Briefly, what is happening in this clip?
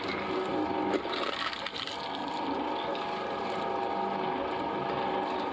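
Twin-shaft shredder running, its toothed blades crunching and tearing aluminium drink cans over the steady hum of its drive. Short sharp clicks and knocks from the cans breaking come and go throughout.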